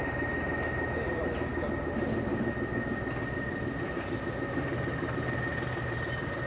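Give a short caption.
Class 14 0-6-0 diesel-hydraulic shunter D9516 running as it hauls a rake of passenger coaches past, with the coaches' wheels rolling on the track. A steady high whine sits over the rumble throughout.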